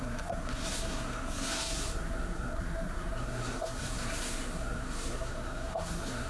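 Four short beeps a few seconds apart from the Ford SYNC infotainment touchscreen, each sounding as the screen is tapped. A steady low cabin hum runs underneath.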